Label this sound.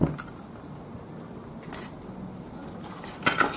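tongs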